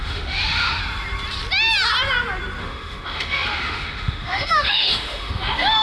monheim, weddinger strasse, city spielplatz
nachmittags kinderstimmen am spielplatz
soundmap nrw:
social ambiences, topographic fieldrecordings